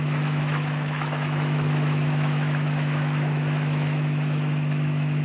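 Steady low machinery hum, two deep tones held without change, under an even rushing hiss: the ambient drone of a film soundtrack's underwater base.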